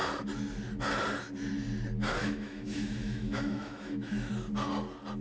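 A man's heavy, gasping breathing, out of breath after running in place: deep breaths about once a second. A steady low hum runs underneath.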